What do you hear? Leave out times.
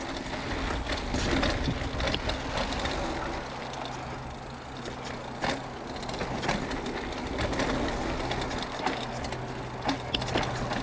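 Mountain bike descending a steep, rocky trail: tyres crunching over dirt and rock, with the bike rattling and knocking over the bumps.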